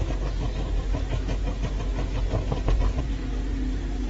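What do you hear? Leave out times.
Disposable butane lighter flame burning under heat-shrink tubing.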